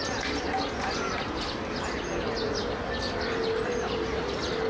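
Birds chirping and twittering, with one sharp knock about half a second in and a lighter one just after, the ball being struck by a racket in a rally.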